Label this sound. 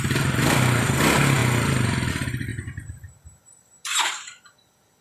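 motorcycle engine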